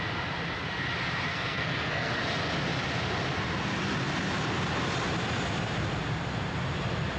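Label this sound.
jet airliner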